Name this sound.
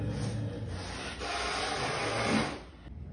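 caracal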